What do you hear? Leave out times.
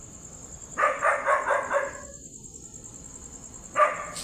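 Dogs barking in bouts of quick barks.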